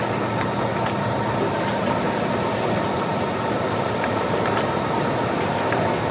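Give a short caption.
Steady machinery din of a warehouse packing line: conveyor belts and an automatic bag-sealing packing machine running, with a constant hum over the noise. A few short, sharp knocks stand out now and then.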